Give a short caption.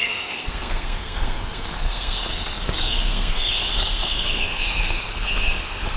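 Several songbirds singing at once, overlapping high trills and warbling phrases.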